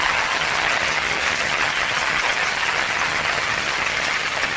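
Audience applauding steadily: a dense clatter of many hands clapping.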